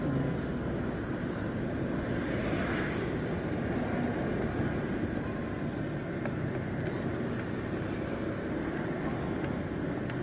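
Steady rush of road and wind noise with engine hum from a vehicle travelling along a town highway, briefly louder about two and a half seconds in.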